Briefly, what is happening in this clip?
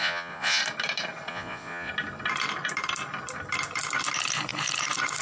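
Marbles rolling down wooden marble-run tracks, clicking and clacking against the wood and each other.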